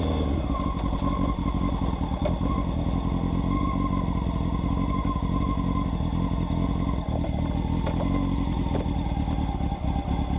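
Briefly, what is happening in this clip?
Honda CBR 600 F3 inline-four engine accelerating under heavy wind rush.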